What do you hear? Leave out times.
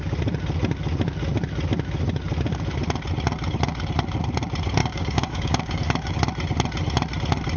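Harley-Davidson 122 Milwaukee-Eight V-twin with an S&S 475 cam, idling through a Two Brothers Racing exhaust with a raspy note.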